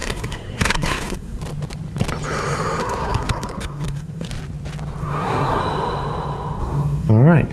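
A man breathing slowly and audibly in a held yoga stretch: two long breaths of about two seconds each, over a steady low hum. A brief voiced sound comes near the end.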